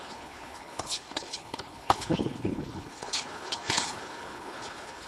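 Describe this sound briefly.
Tennis rally on court.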